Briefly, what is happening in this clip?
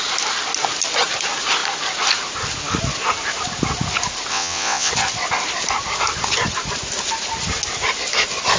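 A Welsh Springer Spaniel puppy and a yellow Labrador retriever at play: panting and scuffling.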